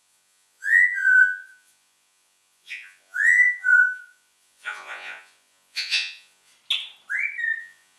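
African grey parrot whistling a two-note call, a high note dropping to a lower one, three times, with short noisy calls in between.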